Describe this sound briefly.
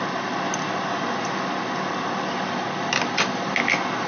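Metal fork clinking against a ceramic plate a few times.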